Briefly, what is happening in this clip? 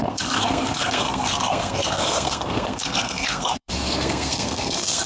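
Freezer frost being chewed, a dense run of small crackling crunches.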